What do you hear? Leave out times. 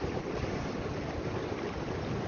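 Fast mountain river rushing through rapids over boulders, a steady rush of churning water.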